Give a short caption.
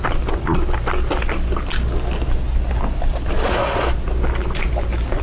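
Close-miked biting and chewing of thin-crust cheese steak pizza: a steady stream of crunches and wet mouth clicks.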